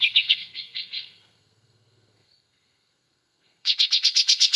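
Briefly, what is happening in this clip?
A caged kapas tembak bulbul singing loud bursts of rapid, evenly repeated notes.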